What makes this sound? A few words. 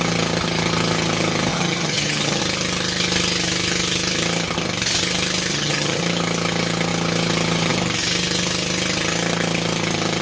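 lawn tractor engine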